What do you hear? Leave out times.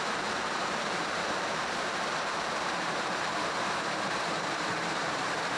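A waterfall pouring as a thin curtain into its pool, heard up close from behind the falling water.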